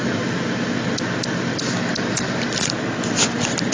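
A series of about five sharp, separate clicks, the loudest about two and a half seconds in, followed by a few softer scuffing or rustling sounds near the end.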